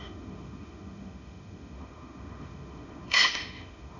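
A single sharp knock, late on, of a knapping billet striking the edge of a flat stone biface preform, with a brief ringing tail. The blow fails to detach a flake.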